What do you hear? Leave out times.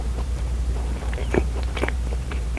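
Close-miked chewing and biting of soft bread rolls: irregular wet mouth clicks and smacks, over a steady low hum.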